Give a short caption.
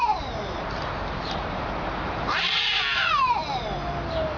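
Two cats yowling at each other in a territorial standoff before a fight.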